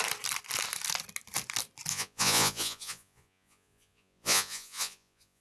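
Plastic snack wrapper crinkling as hands open it and pull out a chocolate chip cookie: rustling in bursts for about three seconds, then one more loud crinkle near the end.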